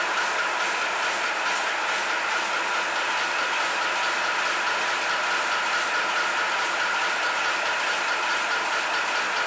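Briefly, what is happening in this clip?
Praga S5T truck's diesel engine idling steadily and loudly, still cold after a cold start made without starting spray.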